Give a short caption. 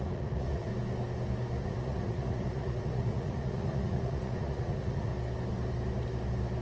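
Steady low hum with a constant hiss underneath, unchanging throughout.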